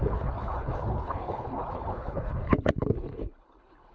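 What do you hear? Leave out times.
Muffled rush and gurgle of turbulent water heard underwater through a submerged GoPro.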